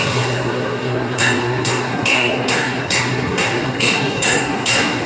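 A small hand bell, a puja ghanti, being rung in steady strokes, about two rings a second, each with a short bright metallic ring that dies away.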